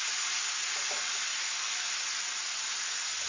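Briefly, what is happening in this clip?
Onions frying in oil in an aluminium pan sizzle hard as about a third of a cup of water is poured into the hot oil, a steady hiss that starts suddenly.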